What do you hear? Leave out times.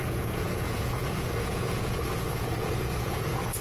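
Steady rumble of water boiling in a stainless steamer pot on a gas burner, with a few light clicks of chopsticks on the metal as beef slices are laid on the tray.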